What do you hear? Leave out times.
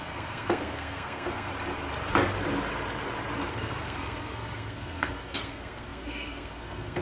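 Tamarind and fish-sauce sauce sizzling steadily in a frying pan as fried tuna steaks are slid into it with wooden chopsticks. About six sharp clicks of chopsticks and plate knocking on the pan.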